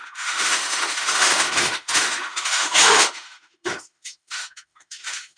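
Sheet of blowout paper rustling and crinkling as it is handled and laid in place, for about three seconds and loudest near the end, followed by a few light taps.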